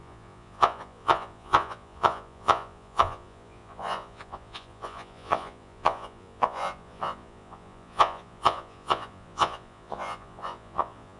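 A kitchen knife chopping chillies on a plastic cutting board: a run of sharp knocks, about two a second, starting about half a second in.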